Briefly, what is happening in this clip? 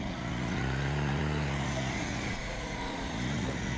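A riding lawn mower's engine runs loudly through an aftermarket exhaust while it drives.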